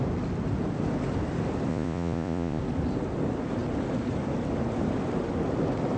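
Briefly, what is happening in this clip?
Wind rushing over the microphone and waves washing, with powerboat engines running.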